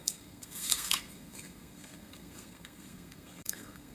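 A bite into a crisp Grapple apple: a sharp crunch about a second in, then quiet chewing with a few small clicks and one more sharp click near the end.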